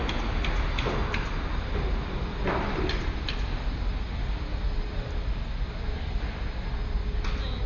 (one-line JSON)
{"title": "Miao Jiang Road, Shanghai - Environmental sounds", "date": "2013-11-26 16:29:00", "description": "Traffic Sound, Environmental sounds, The sound of distant ships, Construction site noise, Binaural recording, Zoom H6+ Soundman OKM II", "latitude": "31.20", "longitude": "121.49", "altitude": "27", "timezone": "Asia/Shanghai"}